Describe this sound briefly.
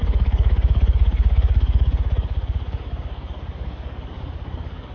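56-inch Banvil Envirofan Silverline industrial ceiling fan running at high speed.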